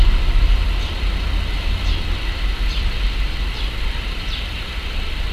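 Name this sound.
wind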